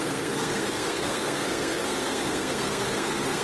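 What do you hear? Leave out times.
Multi-blade granite block cutter sawing through a granite block: a steady hiss of the water-cooled circular blades grinding stone, mixed with the spray of cooling water.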